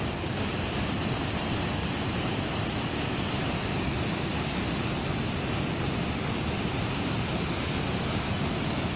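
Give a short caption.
A wide waterfall spilling over a stone weir into a churning pool: a loud, steady rush of falling water.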